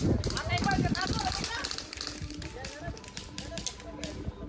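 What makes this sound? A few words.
airsoft gun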